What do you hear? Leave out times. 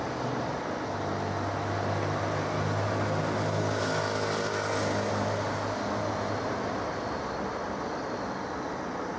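A motor vehicle passing close by out of sight.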